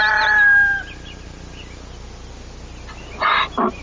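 A rooster crowing: one long call on a steady note that stops about a second in. Near the end, two short breathy snorts from a horse.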